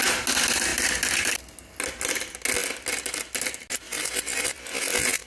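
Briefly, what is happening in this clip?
Marbles rattling down a metal rail and clattering into the plastic bin of a toy garbage truck.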